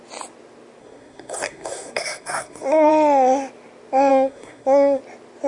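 Baby babbling close to the microphone. A few soft mouth clicks and breaths come first, then one long falling "aah" about three seconds in. After that comes a string of short, evenly spaced syllables, roughly one every three-quarters of a second.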